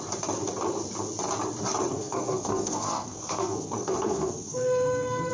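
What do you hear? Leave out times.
Steel ladle scraping and clattering against an aluminium frying pan as chopped onion, capsicum and garlic are stirred over a gas flame.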